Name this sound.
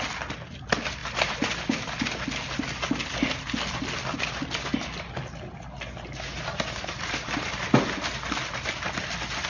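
liquid pouring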